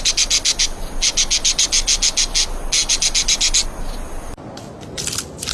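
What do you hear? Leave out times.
A changing run of wildlife sounds. Birds call in runs of repeated whistled notes, and there are scattered sharp taps.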